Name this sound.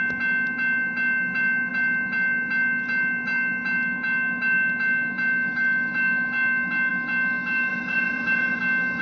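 train bell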